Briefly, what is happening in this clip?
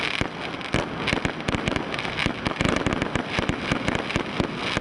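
Aerial fireworks going off.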